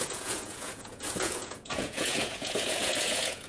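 Sweetcorn kernels poured from a plastic bag into a plastic bowl of vegetables: an irregular rattle of many small hard pieces landing, with scattered sharper clicks.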